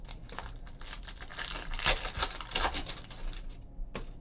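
Foil trading-card pack wrapper crinkling and tearing as it is opened by hand, with the cards clicking and sliding as they come out: a dense run of crackles, loudest about two seconds in.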